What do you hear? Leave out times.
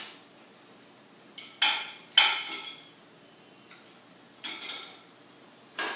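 Irregular light clinks and clatters of hard objects, about fifteen in loose clusters, some ringing briefly.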